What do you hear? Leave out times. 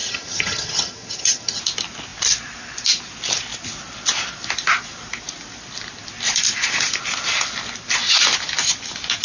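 Irregular small metal clicks, taps and scrapes of a Taurus 856 revolver's cylinder and yoke being worked off the frame by hand.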